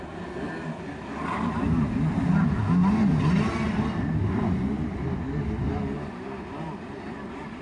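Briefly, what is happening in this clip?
Jet ski engines revving up and down as the riders carve tight turns and tricks.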